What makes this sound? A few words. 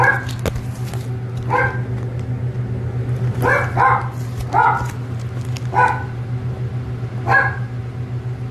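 animal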